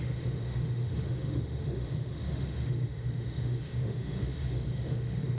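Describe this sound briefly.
A steady, loud, low mechanical drone with a thin, even high whine above it, unchanging throughout.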